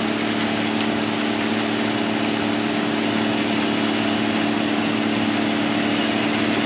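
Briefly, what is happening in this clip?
Gleaner R72 combine harvester running steadily while harvesting wheat: a constant drone of several held tones under a broad rushing noise.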